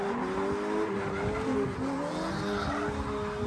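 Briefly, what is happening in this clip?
Nissan 350Z's V6 engine revving up and down.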